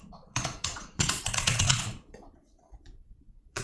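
Typing on a computer keyboard in rapid bursts of key clicks, thinning out and pausing for about a second near the end before starting again.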